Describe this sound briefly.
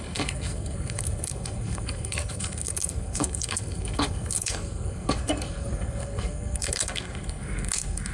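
Kitchen scissors snipping through a langoustine's shell: irregular sharp snips and cracks.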